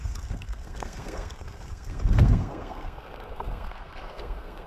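Water splashing and moving around a paddled packraft in a current, with wind rumbling on the microphone and scattered small splashes. A louder low thump comes about halfway through.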